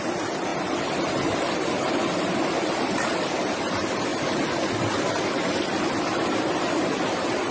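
Floodwater rushing down a paved street: a steady, even rush of fast-moving water.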